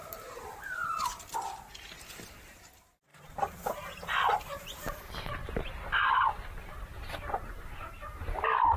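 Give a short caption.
Chickens calling.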